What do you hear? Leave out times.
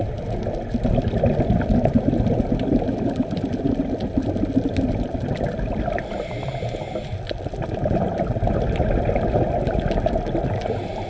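Underwater sound through a dive camera's housing: a steady low rush of water.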